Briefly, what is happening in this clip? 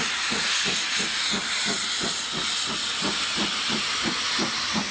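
Double-headed LMS Black Five 4-6-0 steam locomotives pulling a train away. A loud, steady hiss of steam from the open cylinder drain cocks runs over a rapid, even beat of exhaust.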